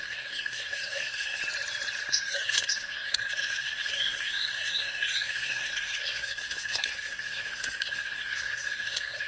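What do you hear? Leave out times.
Forest ambience of many small birds chirping and twittering over a steady high-pitched drone.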